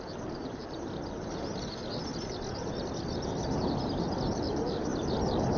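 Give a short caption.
Mitsubishi F-2 fighter's single turbofan engine rumbling as it approaches on a simulated flame-out approach, growing steadily louder. Many short, high chirps, likely birds, run over it throughout.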